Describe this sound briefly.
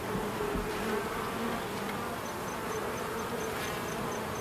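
Honey bees buzzing around an opened beehive: a steady, dense drone of many bees in flight, their pitches wavering.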